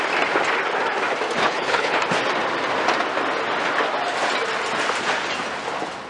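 Brick wall of an industrial hall collapsing in demolition: masonry and rubble crashing and clattering down in a continuous rattling rush of knocks, dying away near the end.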